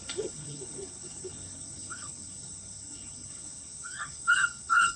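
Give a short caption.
Short high chirping calls in quick runs of four to six, repeated several times, over a steady high insect hum.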